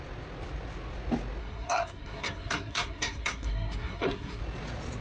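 Knife chopping watermelon on a wooden cutting board: a run of sharp knocks, the loudest about two seconds in, then a quick series of about four a second, and one more knock about four seconds in.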